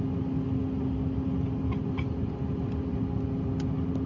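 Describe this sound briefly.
Cabin noise inside a Bombardier CRJ-700 regional jet in its climb: a steady rumble of airflow and the rear-mounted turbofan engines, with a steady drone of two hum tones over it.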